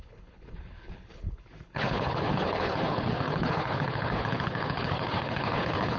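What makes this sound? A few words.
gunfire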